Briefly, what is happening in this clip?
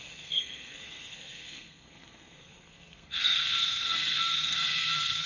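LEGO MINDSTORMS EV3 robot's motors running through their gear trains.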